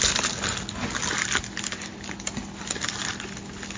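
Crinkling and crackling of a metallic pink plastic bubble mailer being handled, busier in the first second or so and then fainter.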